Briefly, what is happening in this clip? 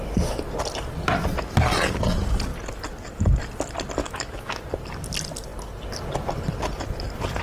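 Close-miked chewing and mouth smacks of a mouthful of tahu tek, soft fried tofu and bean sprouts in thick peanut sauce.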